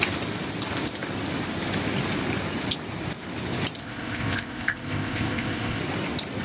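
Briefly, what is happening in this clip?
Rainwater dripping and splattering on a wet concrete rooftop: many irregular drips and small splashes over a steady watery patter.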